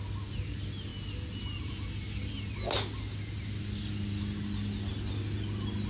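A golf driver strikes the ball off the tee once, a single sharp crack about two and a half seconds in, over a steady low hum.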